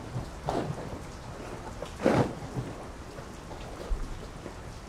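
Steady rain falling, with two brief louder rustles, about a second in and again a little after two seconds.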